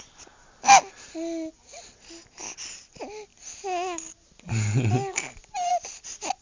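Young baby vocalising in a string of short coos and squeals, one with a wavering pitch about four seconds in, with a sharp loud squeal about a second in and another at the very end.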